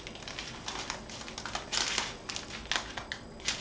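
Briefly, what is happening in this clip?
Small plastic bags of diamond painting drills crinkling and rustling as they are handled and laid out, in irregular bursts of crackle.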